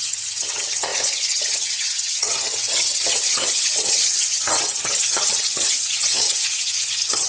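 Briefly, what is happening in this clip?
Mustard seeds frying in hot oil in a metal pan, a steady sizzle broken by many sharp clicks and taps as a metal spoon stirs and strikes the pan.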